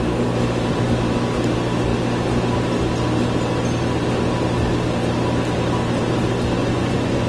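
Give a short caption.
Frigidaire stand mixer running steadily on medium speed, its flat paddle beating egg-yolk cake batter in a stainless steel bowl: an even motor hum.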